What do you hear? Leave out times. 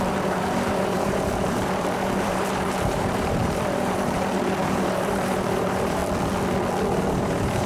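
Helicopter hovering close by with a sling load, a steady turbine and rotor sound with a whine of several steady tones.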